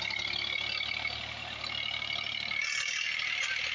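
Farm tractor's diesel engine running hard under load as it drags a loaded trolley out of a mud rut, growing a little louder about three seconds in.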